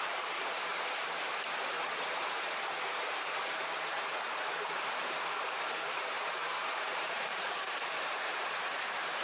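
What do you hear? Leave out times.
Small stream flowing: a steady, even rush of running water with no breaks.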